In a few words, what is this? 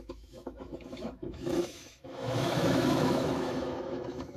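handling noise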